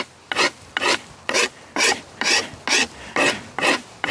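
Four-in-hand rasp filing a peeled wooden hiking-staff pole in rhythmic strokes, about two a second, taking down a curved section of the shaft to straighten and smooth it.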